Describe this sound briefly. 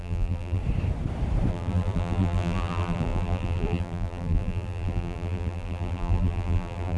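Wind buffeting the camera microphone of a paraglider in flight.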